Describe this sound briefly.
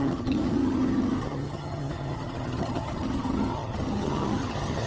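Off-road dirt bike engine under way, its revs rising and falling again and again as the rider works the throttle along a rough trail.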